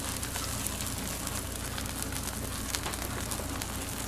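Oil sizzling and crackling steadily on a hot griddle, with a low steady hum underneath.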